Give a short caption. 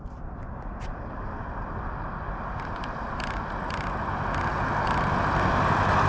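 Road traffic on a highway: a steady background of passing cars.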